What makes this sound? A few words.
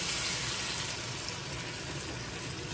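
frying food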